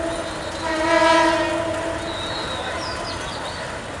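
Diesel locomotive's horn sounding a long blast on one steady note as the train approaches the platform. It swells louder about a second in and cuts off a little after two seconds.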